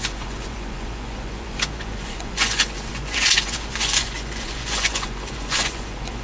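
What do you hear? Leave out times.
Steady low hum inside a stopped vehicle's cab, with scattered faint clicks and rustles.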